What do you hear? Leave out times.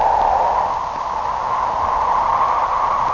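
A common loon's wail.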